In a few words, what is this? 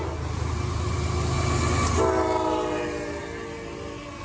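freight train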